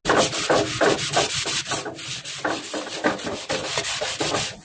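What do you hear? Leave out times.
Sandpaper rubbed by hand over the primer-coated steel fuel tank of a Honda CG125, in quick back-and-forth strokes. The strokes come in several spells with short pauses between them.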